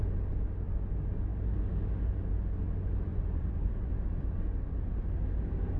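Steady low rumble of a taxi on the move, heard from inside the cabin: engine and road noise.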